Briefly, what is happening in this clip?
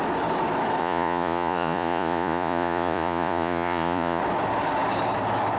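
SMRT North-South Line MRT train running steadily through its tunnel, heard from inside the carriage: an even, loud rumble of wheels on rail with a constant hum under it.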